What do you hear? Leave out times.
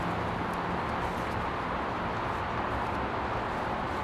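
Steady roar of road traffic, an unbroken wash of passing vehicles.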